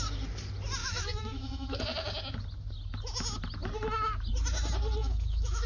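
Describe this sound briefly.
Goats bleating again and again, one wavering call after another, some overlapping, over a steady low rumble.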